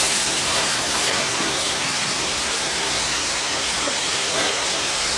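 Water dripping and trickling off a drenched man onto the grass after a pot of water has been dumped over him; the tail of the splash fades right at the start, leaving a faint steady patter and hiss.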